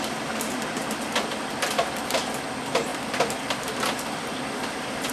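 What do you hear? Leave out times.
Steady outdoor background hiss with many short ticks and chirps scattered through it.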